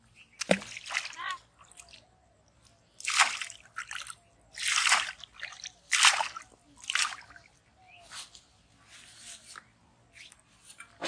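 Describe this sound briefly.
Hands working wet mud-and-earthworm fishing bait in a steel bowl, with a plastic bag being handled.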